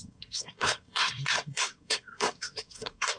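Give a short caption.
A tarot deck being shuffled by hand.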